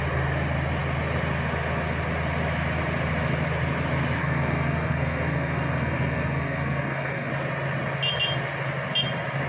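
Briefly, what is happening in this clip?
Diesel engines of a Shantui crawler bulldozer and a hydraulic excavator running steadily while the dozer pushes soil with its blade.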